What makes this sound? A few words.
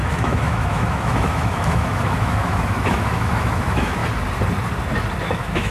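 train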